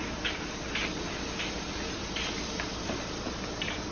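Floor pump putting a little air into a bicycle inner tube through its opened valve: a steady hiss of air with faint strokes every half second or so.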